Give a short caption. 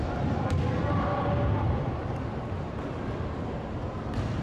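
Basketball bouncing on a hardwood gym floor during play, with voices calling and chattering in the echoing gym.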